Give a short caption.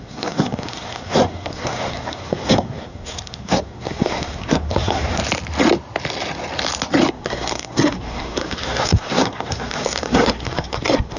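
Blue foam-bead slime being squeezed, stretched and poked by hand, giving a dense, irregular run of small clicks and crackles.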